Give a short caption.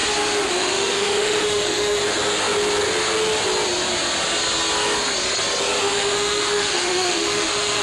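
A pack of Sportsman stock cars racing on a short track. Several engines rev up and down together as the cars lap, over a steady wash of engine and tyre noise.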